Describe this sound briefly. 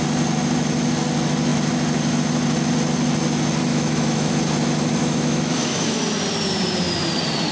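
Diesel standby generator running at a steady speed.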